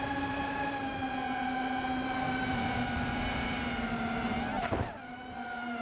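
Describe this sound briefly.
FPV racing quadcopter's motors and propellers whining, pitch changing with throttle.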